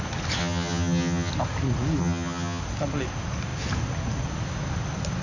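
Insects droning steadily at one high pitch, with a few faint clicks.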